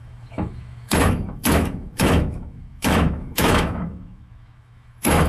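Ball-peen hammer striking a socket set against a stuck polyurethane bushing, driving it out of an off-road suspension joint's steel body. A light tap, then five sharp metal strikes in quick succession, a pause, and two more near the end.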